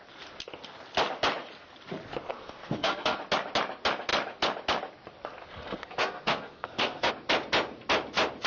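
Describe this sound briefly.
Handgun fired in several fast strings of shots, each a rapid run of sharp cracks with short pauses between strings, as the shooter works through a practical-shooting stage.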